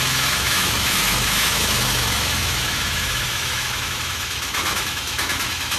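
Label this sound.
auto rickshaw engine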